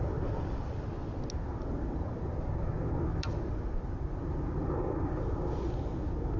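A steady low rumble, with two sharp clicks about two seconds apart, the second louder.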